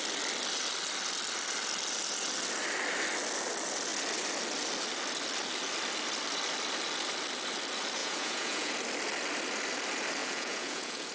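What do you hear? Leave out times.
Light aircraft's piston engine and rushing air heard from inside the cockpit in flight, a loud steady drone.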